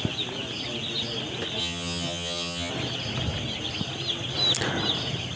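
A flock of three-day-old chicks peeping continuously, a dense chorus of high chirps. There is a single sharp click about four and a half seconds in.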